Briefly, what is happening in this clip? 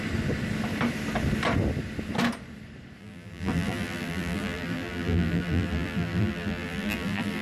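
Excavator's diesel engine running steadily.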